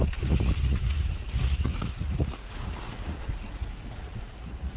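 Wind noise on a GoPro microphone over the rumble of a Santa Cruz Nomad mountain bike's tyres on a dirt trail, with irregular knocks and rattles as it bounces over the ground. About two and a half seconds in it turns quieter and smoother.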